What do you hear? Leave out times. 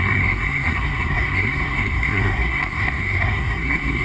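Jet sprint boat's racing engine running hard at speed, heard on board with a low rumble and rush.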